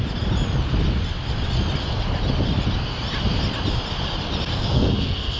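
A large seabird colony calling overhead: many overlapping harsh calls from a swarm of birds. A heavy wind rumble on the microphone runs underneath.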